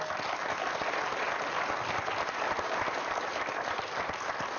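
Studio audience applauding, starting suddenly and going on steadily.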